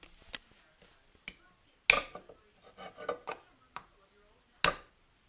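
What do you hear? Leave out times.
A knife point knocking and jabbing at the metal screw lid of a glass jar of peaches: a scattered run of small clicks and knocks.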